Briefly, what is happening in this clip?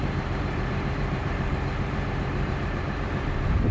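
A heavy engine running steadily with a low, even hum.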